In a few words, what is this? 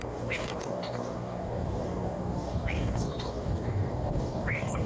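bird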